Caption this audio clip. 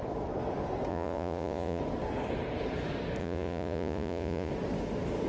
Soundscapes > Urban
Nationaltheatret Train Station Ambience
This is an audio recording of the ambience of Nationaltheatret railway station in the city centre of Oslo. The recording was made on an iPhone SE using the built-in internal microphone.
announcement, station